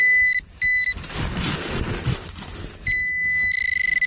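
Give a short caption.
A Nokta metal-detecting pinpointer gives a steady high-pitched beep tone while held over a buried metal target in the hole.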